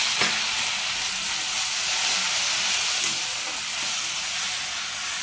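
Onion and spice masala sizzling loudly in hot oil in a kadai, just after a splash of water has gone in. The sizzle fades steadily as the spatula stirs, with a faint tick from the spatula now and then.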